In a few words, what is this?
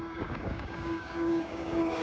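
rally car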